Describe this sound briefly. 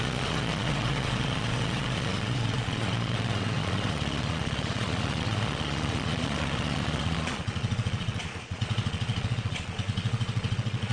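Single-cylinder GY6 150cc four-stroke scooter engine on a go-kart running steadily at idle on a freshly rebuilt carburetor.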